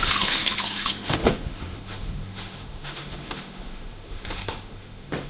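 Water splashing and trickling over a steady low hum, with a louder rush of water about half a second in.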